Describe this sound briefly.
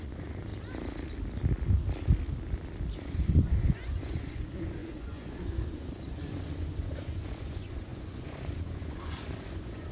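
A domestic cat purring steadily and close up while kittens nurse, a fast, even rumble.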